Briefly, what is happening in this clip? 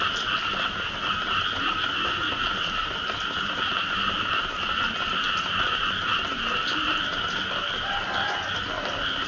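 A dense chorus of many frogs calling after rain, a continuous, even din in two pitch bands with no pauses.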